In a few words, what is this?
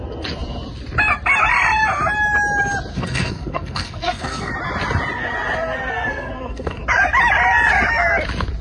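rooster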